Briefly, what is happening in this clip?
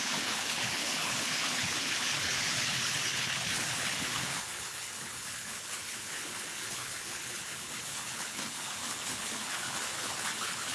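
Plarail Advance toy trains and N gauge model trains running on their tracks.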